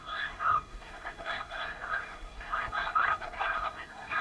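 A flock of snow geese calling: many overlapping high honks and yelps in a continuous chatter.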